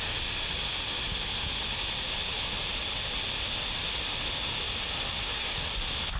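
Steady roar and hiss of Victoria Falls' water plunging into the gorge, with wind buffeting the microphone. It cuts off abruptly near the end.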